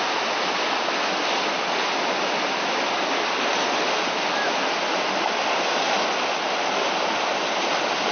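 River rapid rushing steadily, whitewater churning over a riffle.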